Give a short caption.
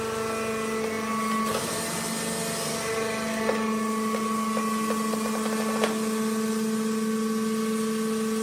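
Hydraulic baling press for wood shavings running: a steady motor-and-pump whine that shifts in pitch several times as the ram cycles, with a few short knocks.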